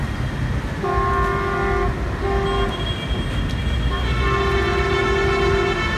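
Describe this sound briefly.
Horn of a D10H diesel locomotive sounding a series of short and long blasts on one steady pitch, over steady street traffic noise.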